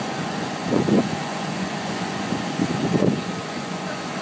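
Steady noise of the inflatable bouncy castle's electric blower fan running, with two brief louder sounds about one second and about three seconds in.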